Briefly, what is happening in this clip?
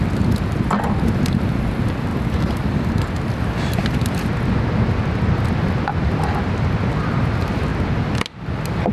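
Wood campfire crackling, with scattered sharp pops over a steady low rumble.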